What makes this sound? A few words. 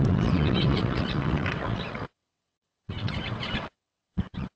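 wind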